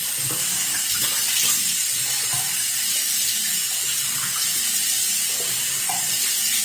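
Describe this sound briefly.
Bathroom faucet running steadily into a sink while cupped hands splash water onto a face, rinsing off cleanser.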